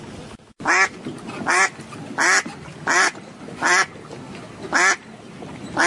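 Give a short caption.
A duck quacking over and over.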